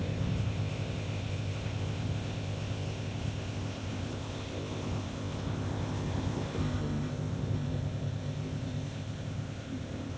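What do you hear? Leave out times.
Motorcycle engine running steadily at a constant pitch under wind and road noise while riding downhill.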